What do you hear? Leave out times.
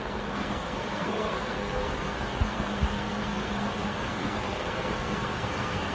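Small truck's engine running as it drives slowly up a narrow street toward and past.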